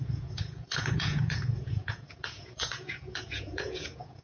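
Spoon scraping and tapping against a small bowl as thick ghee is scraped out: a quiet, irregular string of light clicks and scrapes.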